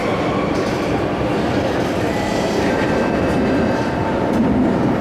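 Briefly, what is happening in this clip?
MRT train running through a tunnel, heard from inside the carriage: a steady rumble of wheels on rail.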